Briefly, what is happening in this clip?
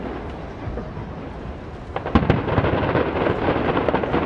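Aerial fireworks shells bursting in quick succession, single bangs over a continuous crackle and rumble.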